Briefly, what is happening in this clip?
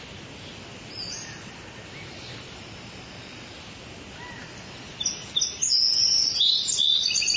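Small songbirds calling and twittering in short, scattered bursts.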